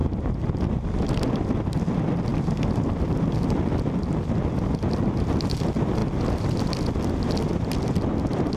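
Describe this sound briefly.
Storm wind buffeting the microphone, loud and steady.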